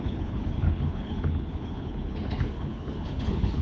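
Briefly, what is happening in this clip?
Kawasaki R160B subway car running through a tunnel, heard from inside the car: a steady, loud rumble of wheels on rail with scattered clicks over rail joints.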